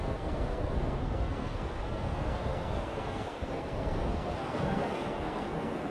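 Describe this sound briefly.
Sea waves surging and washing against concrete breakwater blocks, rising and falling with each wave, with steady wind buffeting the microphone.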